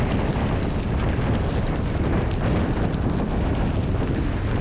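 Loud storm wind buffeting the camera microphone.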